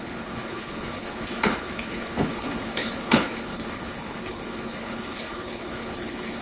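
Blue painter's tape being pressed and smoothed onto a 3D printer's build plate by hand: a handful of short taps and crackles, the loudest about three seconds in, over a steady hum.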